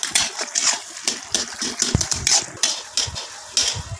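A long metal spatula scraping and clinking against a karahi as it stirs thick semolina-and-jaggery halwa. The clinks and scrapes come irregularly, several a second.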